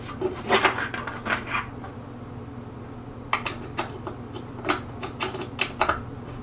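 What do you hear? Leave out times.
Irregular metal clicks and clinks of a hand tool turning bolts as a wooden table's legs are tightened down, coming in scattered runs with pauses between.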